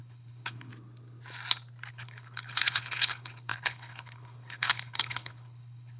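Light plastic clicks and taps as the tiny drawers of a miniature Honey Bee Acres toy vanity are pulled out and handled by fingers, with a quick run of clicks about two and a half seconds in. A steady low hum sits underneath.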